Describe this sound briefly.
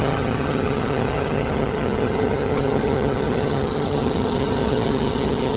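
Street ambience: a steady mechanical hum over a low rumble, unchanging throughout.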